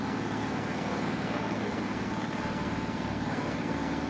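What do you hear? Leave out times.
Small petrol outboard motor running steadily at low cruising speed, its note shifting slightly a few times.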